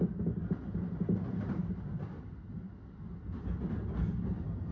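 Running noise of an electric commuter train heard from inside the car: a steady low rumble of wheels on rail, with a few clacks scattered through it, easing briefly about halfway through.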